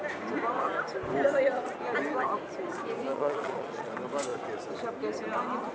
tondatei.de: wilhelmplatz, köln-nippes, flohmarkt - tondatei wilhelmplatz
flohmarkt, café, gespräche, straßenverkehr, autos